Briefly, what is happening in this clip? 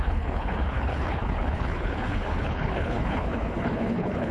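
Class 66 diesel-hauled container freight train passing.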